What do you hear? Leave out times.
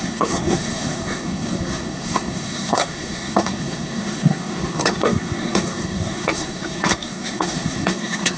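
Steel shovel working in a stone-ringed fire pit: irregular sharp clinks and scrapes as the blade strikes stones, ash and soil.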